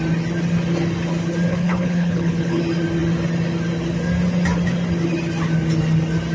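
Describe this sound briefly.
Grapple-loader truck's diesel engine running steadily at a constant speed, a low hum, with a few sharp knocks and clatters from the loading work.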